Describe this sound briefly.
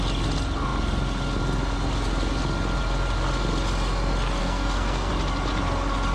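Concrete pump truck's diesel engine running steadily at a constant speed, with a thin steady whine over it.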